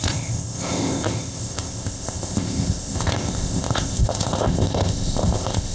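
Foil and plastic army ration boil-in-bag pouch crinkling and rustling in the hands as it is torn open. There are scattered sharp crackles, most of them in the second half.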